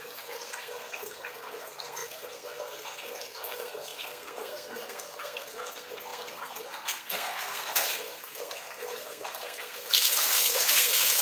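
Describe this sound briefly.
Water running steadily in a small tiled bathroom.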